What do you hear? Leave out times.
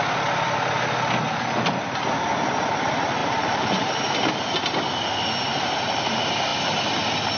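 Heavy-truck diesel engine of a Freightliner Century semi tractor running as the tractor drives off and turns, a steady engine noise with a steady high-pitched whine over it.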